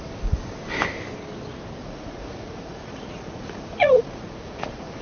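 Steady high-pitched drone of insects, with a faint click about a second in and a short, louder falling call about four seconds in.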